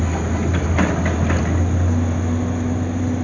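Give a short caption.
Diesel engines of heavy earthmoving machinery heard working across the site.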